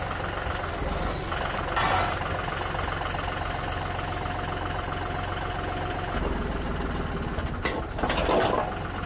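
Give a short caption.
Compact tractor engine running and working under changing load as its front-loader grapple pulls fence posts out of the ground.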